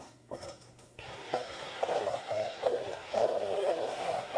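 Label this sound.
water tap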